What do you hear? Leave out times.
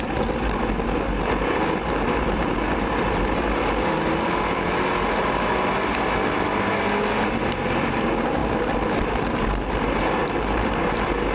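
Dirt-track sport modified race car engine running on the track, heard from a camera mounted inside the car as a loud, steady drone whose pitch wavers slightly, with other race cars' engines close by.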